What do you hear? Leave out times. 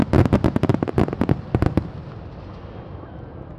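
Aerial fireworks in a dense, continuous barrage of bangs and crackling.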